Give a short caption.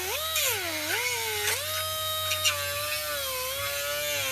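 Rotary tool (Dremel) cutting a piece out of the panel so the intake tube can pass through.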